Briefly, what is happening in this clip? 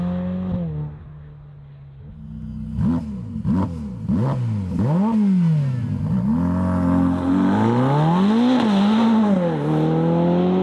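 Ferrari F8 N-Largo's twin-turbo V8 through a Novitec exhaust, pulling hard with the revs climbing and dropping back several times.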